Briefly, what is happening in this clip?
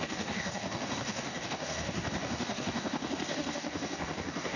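Boeing CH-47 Chinook tandem-rotor helicopter flying low and close, its twin rotors making a rapid, continuous chop over a steady high turbine whine. The sound holds at about the same loudness throughout.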